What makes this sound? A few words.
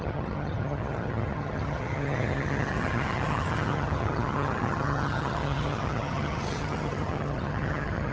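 vehicle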